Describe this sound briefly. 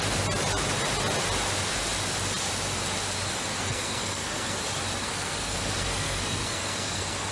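Westmatic 3 Brush Rollover automatic truck wash running.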